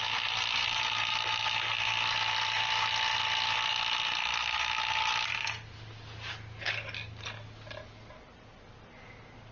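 ZENY refrigeration vacuum pump running with a steady whine and hum as it holds the gauge manifold under vacuum. It is switched off about five and a half seconds in and cuts out suddenly, so the gauge can be watched to see whether the vacuum holds. A few light clicks follow.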